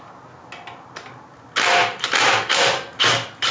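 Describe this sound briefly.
Sharp metallic clicks of a hand ratchet undoing the small bolts of a camshaft bearing cap on a BMW N52 cylinder head.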